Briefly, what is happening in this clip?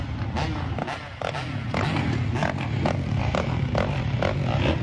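Motocross bike engines running and revving.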